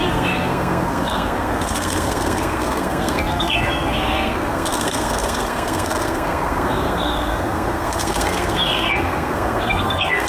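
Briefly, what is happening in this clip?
A small bird bathing in a shallow water dish, with several brief bouts of fluttering and splashing.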